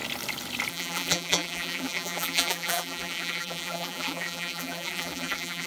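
Eggplant slices deep-frying in hot oil in a stainless steel pot: steady sizzling and crackling, with a few sharper clicks between about one and three seconds in.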